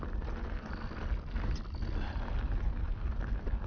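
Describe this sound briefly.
Wind buffeting the camera microphone on a moving mountain bike, a steady low rumble with a rushing haze of tyre and trail noise and scattered small clicks and rattles.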